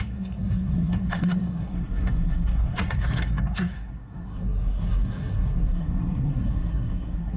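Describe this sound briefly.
Vulcan 3 PCP air rifle firing.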